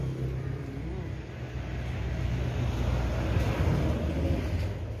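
A motor engine running with a steady low hum. It grows louder about three to four seconds in, then fades near the end, as a passing vehicle does.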